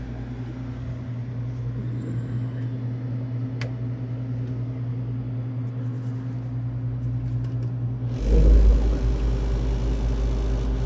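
A commercial freezer running with a steady hum from its refrigeration unit, and a single click about three and a half seconds in. About eight seconds in, a louder rush of fan air and a low rumble join in.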